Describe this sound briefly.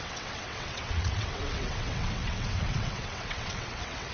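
Steady hiss of falling rain.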